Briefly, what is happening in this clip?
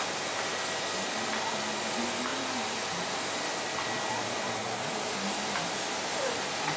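Vacuum cleaner running steadily as its floor nozzle is worked over a tiled floor.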